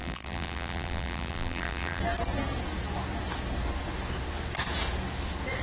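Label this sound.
computer mouse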